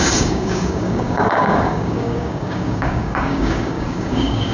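Felt duster rubbing across a chalkboard at the start, then chalk knocking and scratching on the blackboard as a letter is written, with a few soft knocks and a brief louder scrape about one and a half seconds in.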